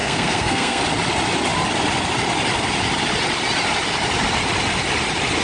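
Small waves breaking and washing up over a sandy beach: a steady surf noise with a strong low rumble underneath.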